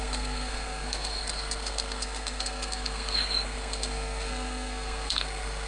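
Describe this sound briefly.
Computer keyboard typing and mouse clicks.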